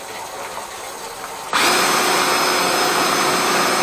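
Electric drain-cleaning machine running, its motor spinning the cable inside a grease-clogged kitchen sink drain. It comes on loud and steady about one and a half seconds in, over a quieter steady noise before it.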